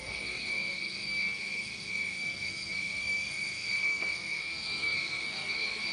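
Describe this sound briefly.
A steady high-pitched mechanical whine from running machinery, over a background hiss.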